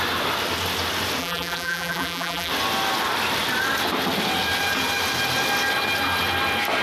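Mustard-poppy gravy simmering in a non-stick pan with a steady bubbling hiss. Sharp clicks come about halfway through and a louder cluster near the end, as the whole fish are turned by hand in the pan.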